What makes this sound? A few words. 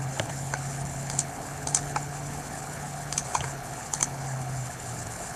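keyboard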